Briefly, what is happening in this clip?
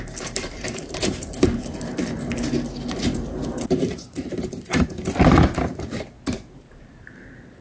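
A tape-covered paper strip being worked by hand inside a sealed laptop fan housing to pick up trapped dust and fur: scattered small clicks, taps and rustling scrapes against the housing.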